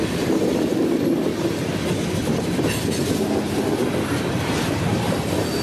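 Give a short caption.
Freight cars of a CSX train rolling past close by: a steady loud rumble of steel wheels on the rails, with clickety-clack over the rail joints and some wheel squeal.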